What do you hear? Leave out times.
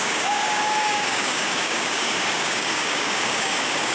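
Whitewater rapids of the Sarapiqui River rushing loudly and steadily.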